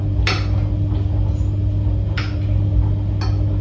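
Metal spoon and fork clinking against plates during a meal, about three separate clinks, over a steady low hum.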